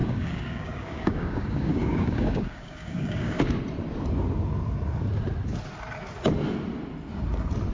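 Stunt scooter wheels rolling over skatepark ramps in a steady low rumble, broken three times by a sharp clack of the deck and wheels landing or striking the ramp.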